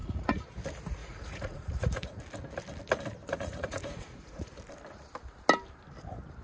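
Metal spoon scooping and spreading a wet, finely chopped liver, lung and greens filling from an enamel bowl: soft irregular squelches and scrapes. About five and a half seconds in, the spoon strikes the enamel bowl with a sharp ringing clink.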